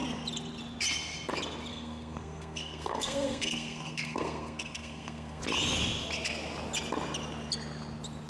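Tennis rally on a hard court: racquet strings striking the ball back and forth, about seven hits roughly every second and a half, with court shoes squeaking between shots.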